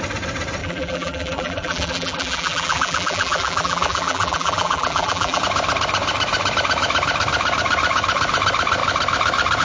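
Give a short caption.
Homemade band saw running, its blade cutting through strapped bundles of corrugated cardboard.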